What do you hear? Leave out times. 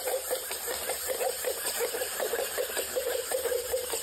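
A WAVEGO quadruped robot dog walking.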